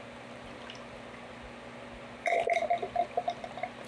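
Graco Pump Armor storage fluid glugging out of its plastic bottle into an airless sprayer's suction tube: a short run of uneven gulps, about two and a half seconds in, lasting about a second and a half.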